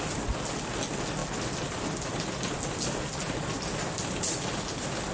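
Steady rain falling, an even hiss with scattered individual drops ticking through it.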